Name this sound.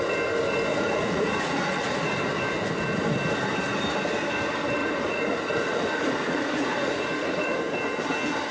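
passenger train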